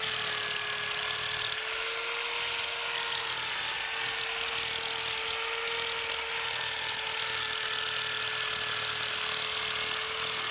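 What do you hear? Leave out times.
Corded electric drill used as an improvised grass cutter, its motor running with a steady whine over a hiss of whipping grass.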